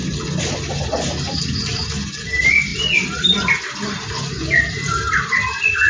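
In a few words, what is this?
songbird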